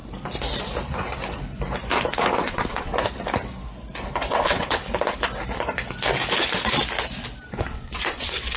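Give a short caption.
Packaging of a diamond painting kit being opened by hand.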